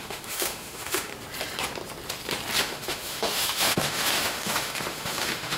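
Packing paper around a shipped plant crinkling and tearing as a knife slits it open and the wrap is unrolled, in faint, irregular rustles and crackles.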